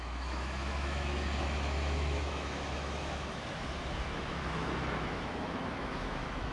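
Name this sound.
fire engine siren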